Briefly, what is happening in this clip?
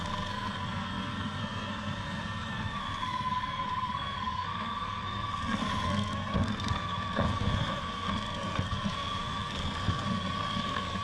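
Honda ST1300's V4 engine running steadily on the move.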